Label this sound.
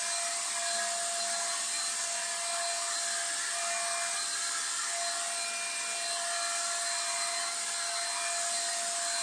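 paint sprayer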